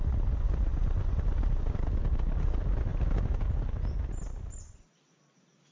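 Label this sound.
wind noise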